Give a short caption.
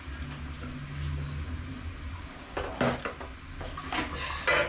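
Rice being rinsed at a stainless steel sink: rinse water is poured off into the sink.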